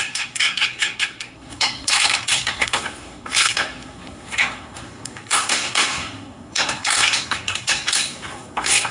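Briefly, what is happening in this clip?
Hand tools and steel parts at work: bolts, a steel angle bracket and a wrench clinking and knocking together as the bracket is bolted up, a run of separate sharp metal clicks and taps.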